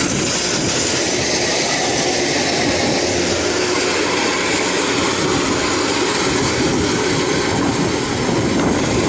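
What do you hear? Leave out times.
Kubota DC-93 combine harvester cutting rice: its diesel engine runs steadily under load, with the clatter of the cutting header and threshing machinery.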